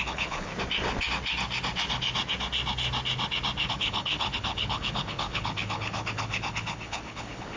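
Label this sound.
dog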